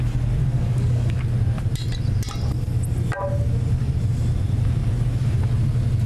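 Steady low hum with a few short metallic clinks of iron weight plates on a leg-press sled, about two to three seconds in.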